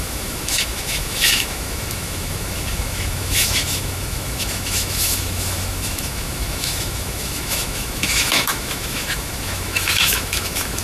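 Hands handling small paperboard cosmetic boxes: soft scattered rustles and taps of card. A sharp tap of a box comes about three-quarters of the way through, and a smaller double tap near the end.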